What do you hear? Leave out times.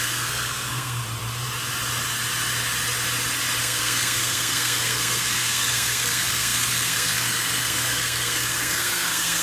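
Build-A-Bear air-bath station blowing air from its nozzles onto a plush toy to clean off loose fluff: a steady rushing hiss over a motor hum.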